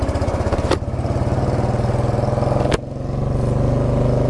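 Royal Enfield Bullet Classic's single-cylinder engine running through a loud aftermarket exhaust with a fast, even thump as the bike pulls away. Two sharp cracks come about two seconds apart, and after the second the engine note builds steadily.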